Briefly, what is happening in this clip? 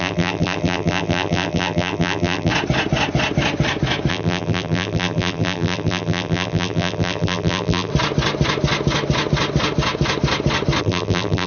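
Krimo single-cylinder 21.9-litre hot-bulb oil engine from the late 1930s running steadily, with a fast, even beat.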